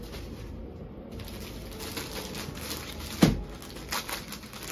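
Rustling and crinkling of suit fabric and plastic-wrapped suit packets being handled, with a sharp thump about three and a half seconds in as a packet is set down on the table, and a second, smaller one near the end.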